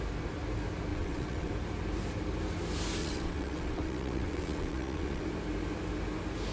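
Scania N280UD double-decker bus's biogas-fuelled 9.3-litre five-cylinder gas engine idling with a steady low hum, heard inside the bus. A brief hiss comes about three seconds in, and a fainter one near the end.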